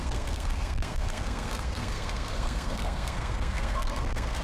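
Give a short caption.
Wind buffeting the camera's microphone: a loud, continuous low rumble with rushing noise.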